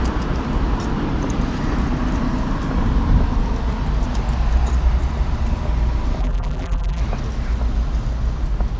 Rokiškis, Lithuania, evening cityscape
not so far from municipality building...policemen came asking me what I am going to do....
Rokiškio rajono savivaldybė, Panevėžio apskritis, Lietuva